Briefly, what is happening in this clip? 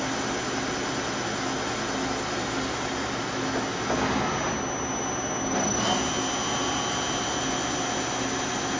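1991 Okuma LB25C CNC lathe running a part program with its doors shut: a steady mechanical hum and whir.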